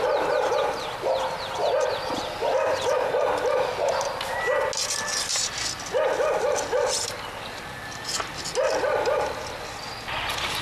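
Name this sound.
farm animal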